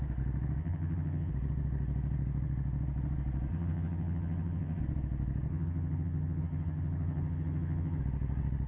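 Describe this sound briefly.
2013 Ducati Hypermotard SP 821's 821 cc L-twin engine, fitted with a Termignoni full race exhaust, running steadily at idle or low revs without revving.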